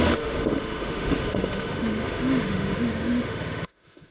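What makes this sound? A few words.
motorcycle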